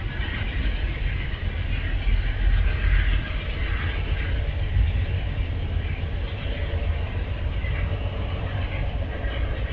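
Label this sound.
train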